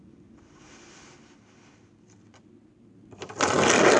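Soft sliding on a tabletop with a couple of light taps, then about three and a half seconds in a loud clattering rattle of a handful of crystals being moved about on the table.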